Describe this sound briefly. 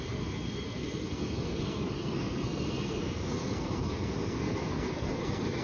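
Storm-driven sea surf breaking and washing up a sandy beach: a steady, dense rush of noise that slowly swells and eases as the waves come in, with wind buffeting the microphone.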